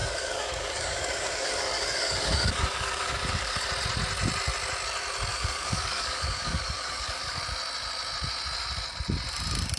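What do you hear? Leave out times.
Electric motor and gearbox of a 6x6 RC truck loaded with dirt whining as it drives, growing louder as it approaches, with irregular low rumbling thumps throughout.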